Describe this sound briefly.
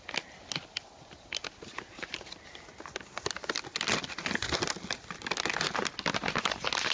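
Snow crunching and crinkling.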